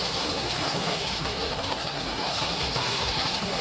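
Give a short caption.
Kubota M7172 KVT tractor's diesel engine under load and a Valentini Apache 2000 forestry mulcher's rotor grinding and crushing stones in rocky soil.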